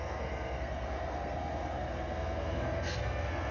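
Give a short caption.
EMD SD70ACu diesel-electric locomotive approaching slowly and drawing alongside.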